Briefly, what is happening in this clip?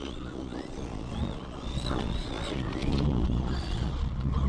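Wind buffeting the microphone, with the faint whine of a large radio-controlled truck's electric motor rising and falling in pitch as it drives.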